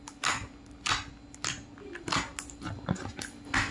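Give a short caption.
Glossy slime being poked and pressed with fingertips, making a series of sharp, wet pops and clicks as air pockets burst.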